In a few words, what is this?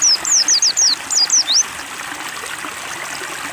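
white-eye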